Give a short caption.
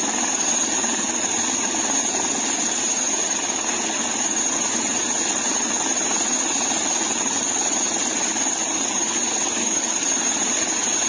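Airbus H145 helicopter running at ground idle on the pad: a steady high turbine whine over the broad rush of its engines and turning rotor, holding level with no change.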